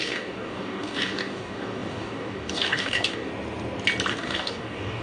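Wet ground coconut pulp squelching as it is pressed by hand in a small steel strainer, with coconut milk dripping through into a steel bowl. It comes in four short spells.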